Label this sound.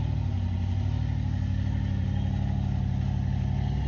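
vehicle engine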